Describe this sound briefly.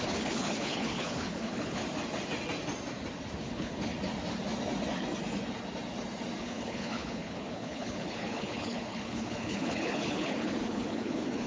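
Intermodal freight train of well cars and double-stacked containers rolling past at close range.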